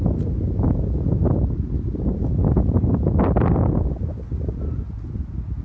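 Wind buffeting a smartphone's microphone, a heavy low rumble, with rustling footsteps through grass and fallen leaves about every half second, busiest a little past the middle and easing off near the end.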